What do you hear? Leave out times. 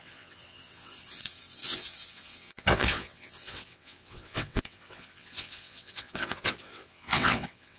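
Small metal parts of an antique plow plane (screws, irons, fittings) clicking and knocking against each other and a plastic tub as they are handled in the rust-removal soak.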